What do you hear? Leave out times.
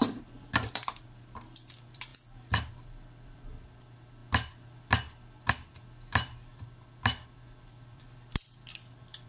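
Metal garlic press and kitchen knife clicking, clinking and scraping as garlic cloves are crushed and the pressed garlic is scraped off. The sharp, irregular clicks come in runs, over a faint steady low hum.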